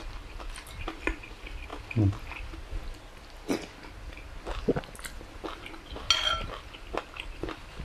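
Close-miked eating: a man chewing mouthfuls of soupy curry, with scattered clicks of a metal spoon against the bowl.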